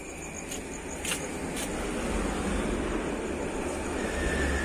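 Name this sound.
vehicle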